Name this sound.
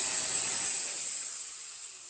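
angle grinder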